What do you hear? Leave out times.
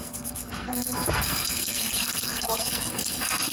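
Small paintbrush scrubbing a model locomotive chassis with dish soap.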